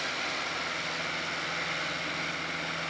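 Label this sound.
tractor engine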